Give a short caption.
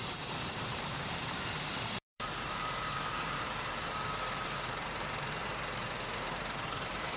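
Helicopter turbine engines running on the ground: a steady loud rush with a high, steady whine.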